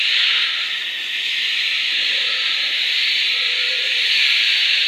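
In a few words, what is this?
hiss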